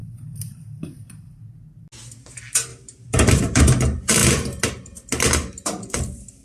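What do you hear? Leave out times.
Metal baking tray clattering and scraping against the oven's rack runners as it is slid into the oven, ending in a heavy thump, typical of the oven door being shut.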